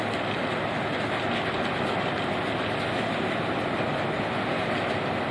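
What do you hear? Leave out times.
Steady, unchanging rumble of a vessel's engine with water noise.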